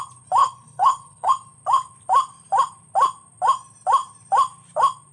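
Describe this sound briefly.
White-breasted waterhen's monotonous call.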